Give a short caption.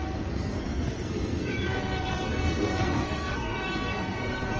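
Freight train passing close by.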